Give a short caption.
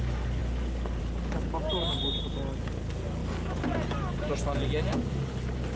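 Scattered, distant shouts and calls from players across an outdoor football pitch, over a steady low rumble.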